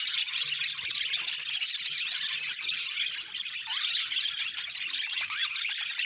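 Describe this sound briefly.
A flock of budgerigars chattering: a dense, continuous mix of high warbles, chirps and squawks.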